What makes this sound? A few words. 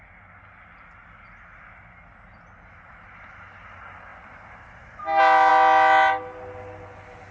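train horn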